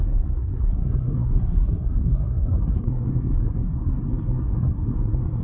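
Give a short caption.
In-cabin sound of a 2020 Volvo V60 T5 Cross Country at road speed: steady low rumble of tyres and road with the 2.0-litre turbocharged four-cylinder engine running.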